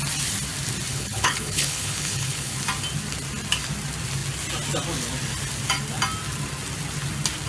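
Kobe beef steak sizzling steadily on a teppanyaki steel griddle, with the chef's metal knife and spatula clicking and scraping against the hot plate now and then as he cuts and turns the meat. A steady low hum runs underneath.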